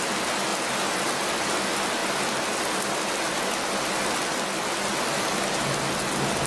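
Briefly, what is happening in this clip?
Heavy rain falling steadily in an even hiss.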